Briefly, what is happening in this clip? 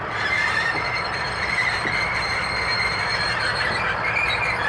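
6Dg diesel shunting locomotive passing slowly with a rake of flat wagons loaded with rails, its engine and wheels rumbling steadily.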